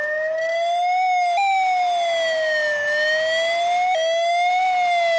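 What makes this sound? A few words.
siren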